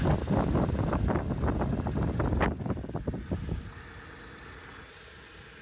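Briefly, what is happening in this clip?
Mitsubishi Minicab kei truck's engine idling steadily, heard close to the open engine bay.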